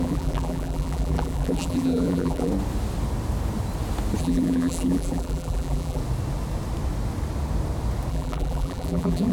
Praha, jewish cemetery
at the grave of Franz Kafka, russian scientists discuss about where they are and where to go.